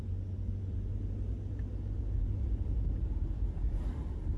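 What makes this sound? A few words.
car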